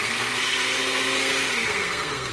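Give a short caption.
Oster countertop blender on its liquefy setting, its motor switched on and off in pulses.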